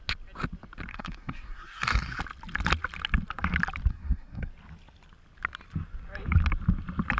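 Lake water splashing and sloshing against a waterproof action camera held at the surface by a swimmer: irregular sharp splash clicks and low muffled bumps as the housing dips in and out of the water.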